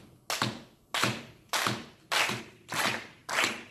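A steady rhythm of sharp percussive strikes, evenly spaced a little under two a second, each with a short ringing tail.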